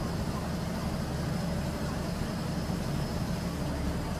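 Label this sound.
vehicle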